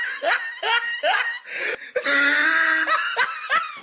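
Hearty human laughter: a run of short 'ha' bursts, each falling in pitch, about three a second, then a longer held laugh around the middle and a quick run of bursts near the end.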